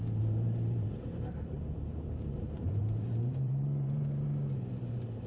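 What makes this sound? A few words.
car engine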